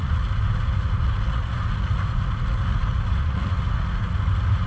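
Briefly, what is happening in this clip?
Driving noise heard from inside a van's cabin on a wet motorway.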